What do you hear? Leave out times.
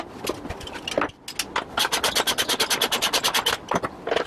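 Hand tools working on the bolts of a bus seat's fittings: fast ratchet clicking in long runs, with metal clinks and scraping between them.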